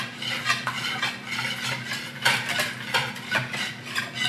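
Wire whisk beating a bowl of liquid wet ingredients (oat milk, eggs, oil, vanilla) in a mixing bowl: quick, irregular strokes of wire clicking against the bowl and sloshing through the liquid.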